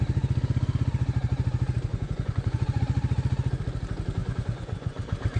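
Royal Enfield Meteor 350's single-cylinder engine running at low revs with a steady, rapid thumping beat as the bike moves slowly along a slippery mud trail, easing off briefly about four and a half seconds in.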